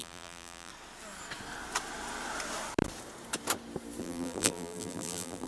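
Inside a moving car: steady engine and road noise with scattered clicks and knocks, and one sharp thump a little over two and a half seconds in.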